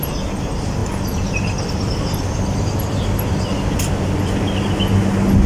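Outdoor background hum: a low, steady machine or engine drone that grows louder near the end, with faint high chirps and a single click about four seconds in.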